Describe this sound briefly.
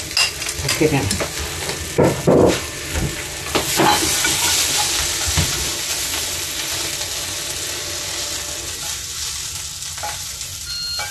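Food sizzling in a frying pan as it browns.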